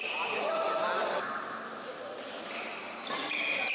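Sports shoes squeaking on an indoor badminton court, with sharp racket hits on the shuttlecock starting near the end as a rally gets going. A voice calls out early on, and the hall echoes.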